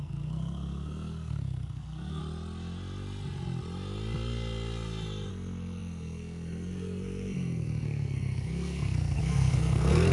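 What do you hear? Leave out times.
Small dirt bike engine revving up and down over and over as the rear wheel spins and churns through thick mud.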